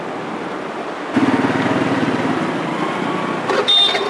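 Street traffic in floodwater: steady noise for the first second and a half, then a vehicle engine running close by. About four seconds in, a short, loud horn honk.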